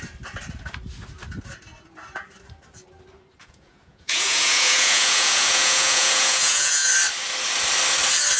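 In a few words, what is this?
angle grinder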